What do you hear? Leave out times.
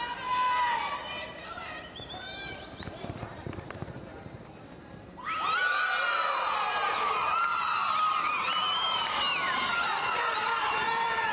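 Arena crowd whooping, whistling and cheering for a reining horse's run. A few scattered whoops come first.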